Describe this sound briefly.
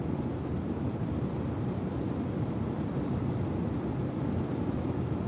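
Steady road noise inside a car cruising on a highway: an even low rumble that neither rises nor falls.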